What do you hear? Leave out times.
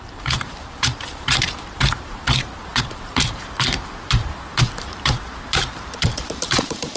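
Axe hewing the side of a rotten pine log.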